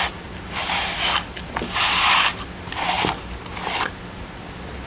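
Wire-pin slicker brush stroking through a cat's fur: about five separate brushing strokes, roughly a second apart, the one about two seconds in the loudest.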